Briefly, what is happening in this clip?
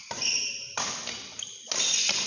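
Badminton doubles rally.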